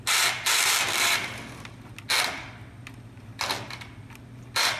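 Vengeance toy RC car's electric drive motor and gears whirring in short spurts as the throttle trigger is pulled, about five or six bursts, the second lasting nearly a second.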